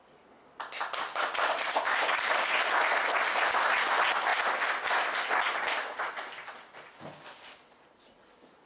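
Audience applauding: the clapping breaks out suddenly about half a second in, holds for about five seconds, then dies away over the next two.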